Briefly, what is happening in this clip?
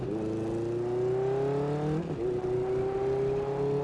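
Motorcycle engine pulling hard up through the gears.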